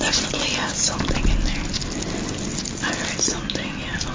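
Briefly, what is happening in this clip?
Soft whispering over small scattered clicks and crackles from nitrile-gloved fingers handling a pimple-popping practice pad.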